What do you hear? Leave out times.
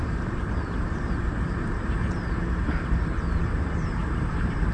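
Steady low wind rumble on the microphone.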